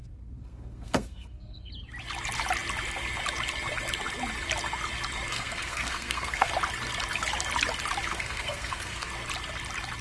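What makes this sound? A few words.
pouring water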